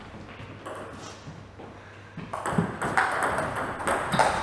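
Table tennis rally: a plastic ball clicks sharply off the rackets and the Cornilleau table top in quick succession. After about two and a half quiet seconds while the serve is prepared, the hits come roughly every half second or less.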